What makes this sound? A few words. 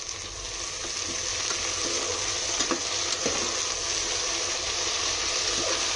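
frying food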